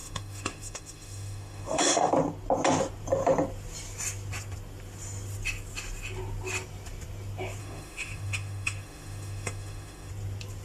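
Hands pressing a potato patty into breadcrumbs on a china plate: faint rubbing and scraping, with a quick cluster of louder knocks and clatters of the plate about one and a half to three seconds in.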